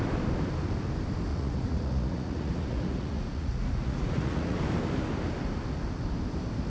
淺水灣海濱公園, New Taipei City - the waves and the aircraft
The sound of the waves ahead, aircraft flying through
Rode NT4+Zoom H4n
New Taipei City, Taiwan, 25 June, 11:09